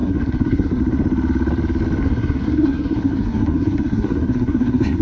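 Single-cylinder four-stroke dirt bike engine running at a steady speed, its pitch holding level throughout.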